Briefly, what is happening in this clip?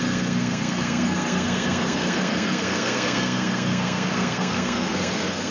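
A CrossCountry Voyager diesel multiple unit running past close by, its underfloor diesel engines loud under a slowly rising high whine.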